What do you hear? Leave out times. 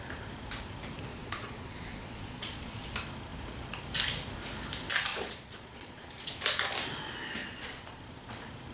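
Small plastic paint bottles, caps and cups handled with nitrile-gloved hands: scattered clicks and crinkly rustles.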